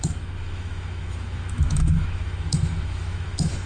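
Computer mouse clicking a few times, spaced irregularly, over a steady low hum.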